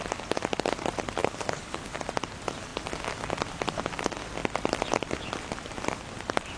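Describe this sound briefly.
Steady rain falling, with the sharp ticks of many individual drops landing close by.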